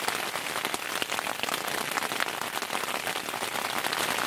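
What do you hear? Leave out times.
Steady rain falling on a surface: a continuous dense hiss of countless small drop impacts.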